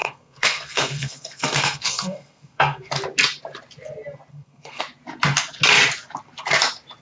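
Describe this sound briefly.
Trading card packs being torn open and cards handled: irregular rustling and crinkling of pack wrappers and card stock in short bursts.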